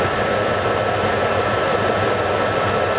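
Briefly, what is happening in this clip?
Steady in-flight rush of a Boeing 707's Pratt & Whitney JT3D turbofan engines and airflow, heard from inside the aircraft.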